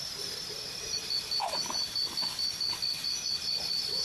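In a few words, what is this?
insect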